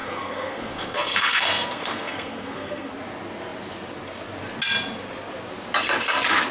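Metal spoon scraping and clinking against a metal kadai as cooked rice is spooned in and layered over the mutton masala: a scrape about one and a half seconds in, a sharp clink about four and a half seconds in, then a quick run of clinks near the end.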